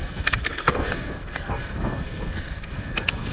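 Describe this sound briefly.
Cross-country mountain bike ridden fast over rocky dirt singletrack: constant wind buffeting on the bike-mounted microphone, with tyres on dirt and frequent sharp clicks and rattles from the bike striking rocks.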